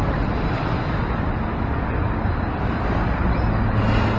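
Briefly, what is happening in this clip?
Steady city street traffic noise.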